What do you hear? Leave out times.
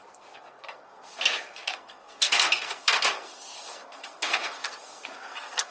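A long soffit panel being pushed and slid into place overhead, its tongue worked into the groove of the next strip.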